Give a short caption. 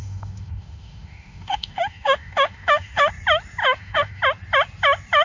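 Wild turkey yelping.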